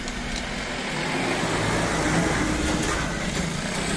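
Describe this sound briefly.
A motor vehicle approaching and passing the cyclists.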